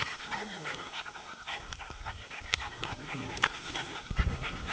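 Small black dog panting, with short knocks and clicks throughout and a low rumble that peaks about four and a half seconds in.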